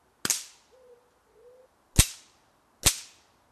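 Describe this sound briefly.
Moderated FX Dynamic Compact .177 PCP air rifle firing five shots.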